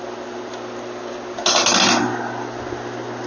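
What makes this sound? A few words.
clicking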